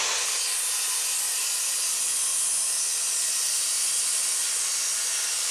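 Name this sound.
circular saw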